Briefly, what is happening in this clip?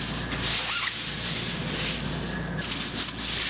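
Commercial kitchen noise under a steady hum.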